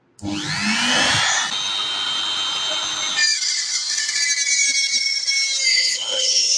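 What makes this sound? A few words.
rotary tool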